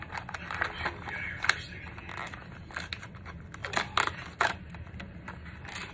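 A snack-cake box being opened by hand: cardboard and crinkly plastic wrapper and tray handled, with irregular clicks, crackles and small tearing sounds.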